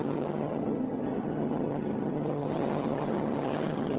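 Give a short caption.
Jet ski engine running under way, with a steady hum under the rush of wind and water over choppy sea.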